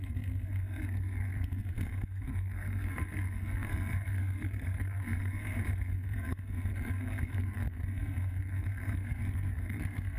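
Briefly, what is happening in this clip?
Steady rumble of a cyclocross bike rolling fast over a dirt singletrail, heard through a bar-mounted GoPro: wind on the microphone, tyre and frame vibration, and a few faint knocks from bumps in the trail.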